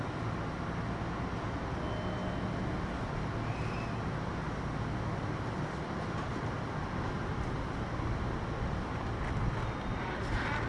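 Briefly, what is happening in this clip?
Kintetsu 1021 series electric train running, heard from inside the car.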